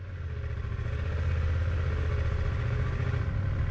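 Motorcycle engine running at low speed, heard from the bike's own windscreen mount, a steady low drone with road and wind noise. It grows louder over the first second and a half, then holds steady.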